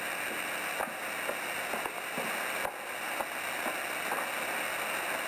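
Steady hiss of an old film soundtrack, with faint footsteps about two a second as a man walks across a room.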